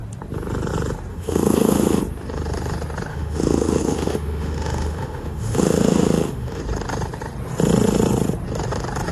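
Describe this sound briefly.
Domestic cat purring close up.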